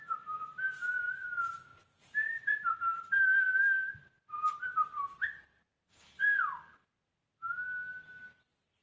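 A man whistling by mouth, a wandering tune in several short phrases with gaps between them. About six seconds in comes one quick downward slide, then a final held note.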